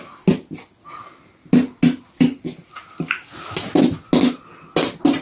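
Plastic squeeze bottle of garlic mayonnaise being squeezed onto a wrap, sputtering in a long irregular string of short squelching pops.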